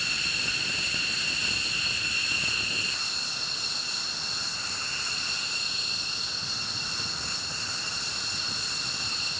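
F-15 fighter's twin jet engines running on the ground: a steady, loud, high-pitched turbine whine over a rush of jet noise. The whine shifts in tone about three seconds in and cuts off suddenly near the end.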